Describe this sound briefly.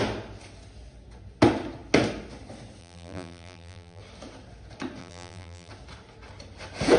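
Cardboard mug boxes and moulded pulp-paper inserts being handled and folded, with about five sharp knocks of a box being set down or tapped on a tiled floor.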